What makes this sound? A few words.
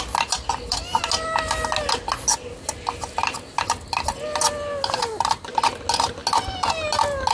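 spoon and can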